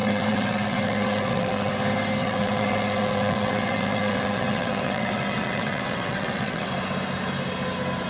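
Heavy truck's diesel engine running steadily, its pitch holding even with no revving.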